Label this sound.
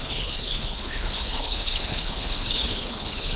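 birds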